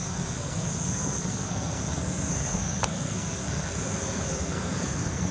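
Steady outdoor background: a low rumble of road traffic, with a high-pitched drone that swells and fades about once a second.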